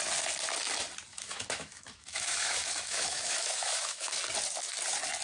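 Bubble wrap and crepe paper crinkling and rustling as they are pulled off by hand, with a short lull about a second in before the crinkling resumes.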